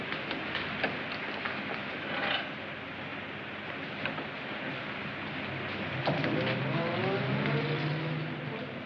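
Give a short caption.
A 1940s car's engine running as the car drives through a gate.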